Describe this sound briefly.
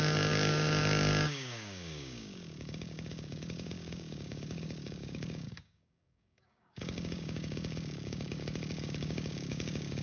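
Maruyama 32cc two-stroke brush cutter engine running steadily at high revs.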